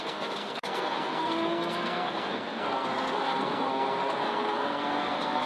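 Rally car heard from inside the cabin, its engine pulling hard with the pitch climbing steadily, over the hiss and rumble of tyres on gravel. There is a brief drop in the sound about a second in.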